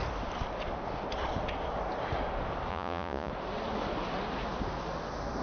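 Snowboard sliding down a groomed run: a steady scraping hiss of the board on packed snow, with a few faint ticks.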